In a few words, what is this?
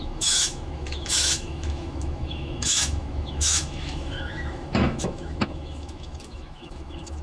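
hair dryer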